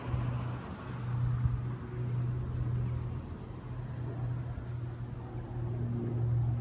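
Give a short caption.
Low engine rumble of road traffic on the street, swelling and fading in waves.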